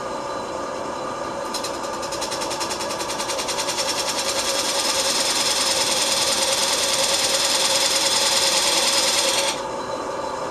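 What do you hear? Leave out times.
Midi wood lathe running with a narrow parting tool cutting into a spinning black walnut bowl: a steady scraping, cutting noise over the lathe's motor hum.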